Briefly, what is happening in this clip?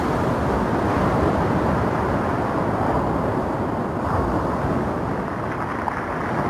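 Small sea waves breaking and washing over a cobble beach, a steady surf that rises and falls gently.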